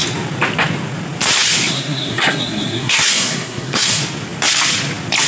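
Long whips cracking one after another, each a sharp report, about one a second with the odd pair close together.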